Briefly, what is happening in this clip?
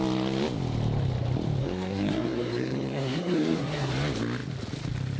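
Dirt bike engine revving up and dropping back again and again as the rider accelerates across gravel, the pitch climbing and falling with each rev.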